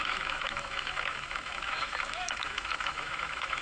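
Outdoor ambience of a football match: faint distant shouts from players over a steady hiss, with a few short sharp clicks.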